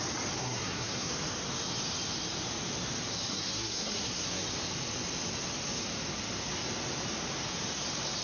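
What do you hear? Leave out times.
Automatic paint spraying machine running: a steady mechanical noise with a strong hiss, unchanged throughout.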